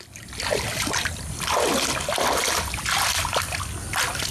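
Bare feet wading through shallow muddy water, an uneven run of sloshing splashes with each step, two of them louder about halfway through.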